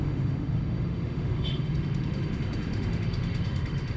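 Street traffic noise: a motor vehicle engine running nearby as a steady low rumble. From about two seconds in, a faint, high, fast ticking joins it.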